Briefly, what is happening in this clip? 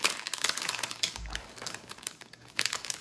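Clear plastic packaging of a diamond-painting tool kit crinkling and rustling as it is handled and opened by hand, with irregular crackles throughout.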